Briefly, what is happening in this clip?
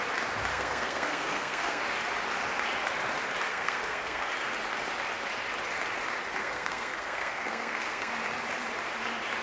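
Audience applauding.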